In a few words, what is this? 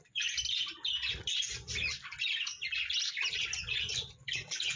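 budgerigar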